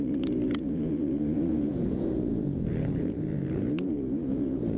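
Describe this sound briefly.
Several motocross bikes' engines revving on the track, overlapping, their pitch rising and falling constantly as the riders open and close the throttle and shift.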